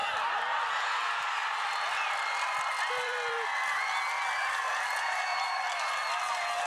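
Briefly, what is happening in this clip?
Crowd of football spectators shouting and cheering a goal.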